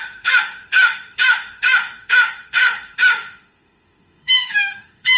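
A small puppy barking in high, squeaky yips that sound like a squeaky toy: eight in a quick series at about two a second, a short pause, then two more. They are sassy protest barks at the owner leaving for work.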